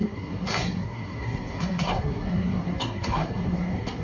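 Several light clinks and taps of a milk pitcher and glassware while cold milk foam is poured from the pitcher onto a glass of iced tea, over a steady low hum.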